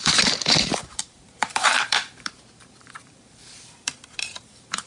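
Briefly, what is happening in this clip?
Plastic DVD discs being handled on a spindle cake box: discs scraping and clicking against each other and the spindle as they are lifted off the stack.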